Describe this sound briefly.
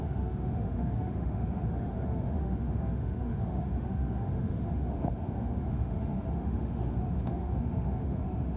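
Steady cabin noise inside an airliner descending on approach: a deep, even rush of engine and airflow noise with no change in level.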